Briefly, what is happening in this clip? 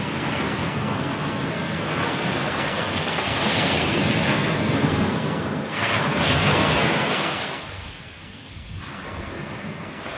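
Sea surf washing onto the shore, with wind.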